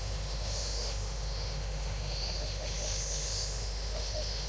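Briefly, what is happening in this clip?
Outdoor bush ambience: insects and birds chirping continuously at a high pitch over a steady low hum.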